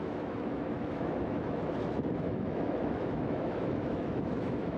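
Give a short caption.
Steady drone of a boat under way, its engine running under the rush of water along the hull, with wind buffeting the microphone.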